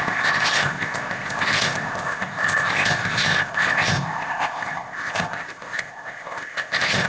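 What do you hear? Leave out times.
Glass marbles rolling around the plastic funnel bowls of a marble run: a steady rolling sound with frequent clicks as marbles knock together and drop through the tubes.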